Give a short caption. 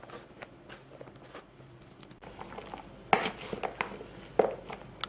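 Dressed shredded squash, carrot and onion salad being tossed and mixed in a plastic basin, by hand and with a metal slotted spoon: irregular rustling and squelching with occasional small clicks.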